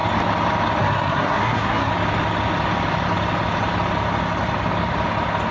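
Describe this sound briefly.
Fire vehicles idling: a steady engine drone from a fire truck and a fire department Ford Explorer SUV, with a steady high whine over it.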